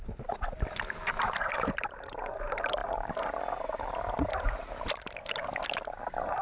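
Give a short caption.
Muffled pool water heard through a camera's waterproof housing as it is dipped in and out: water sloshing and gurgling, with many sharp clicks and knocks against the housing and a low rumble.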